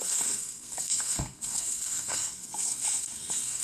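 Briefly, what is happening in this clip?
Plastic bubble wrap being pierced with a pen and pulled open by hand: irregular crinkling and crackling.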